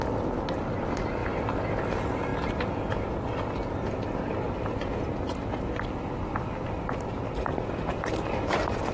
Berlin: Vermessungspunkt Maybachufer / Bürknerstraße - Klangvermessung Kreuzkölln ::: 03.11.2010 ::: 00:03